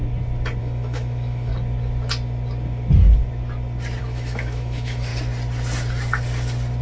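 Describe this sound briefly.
Close-miked chewing of pizza: scattered, irregular wet mouth clicks over a steady low hum, with two short low thumps.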